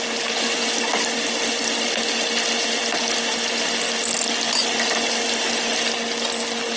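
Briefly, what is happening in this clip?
Sliced pork deep-frying in a pot of vegetable oil: a faint steady sizzle with many small crackles and pops, while metal tongs stir and turn the meat.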